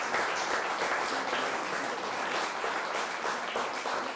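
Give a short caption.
A roomful of seated people applauding steadily.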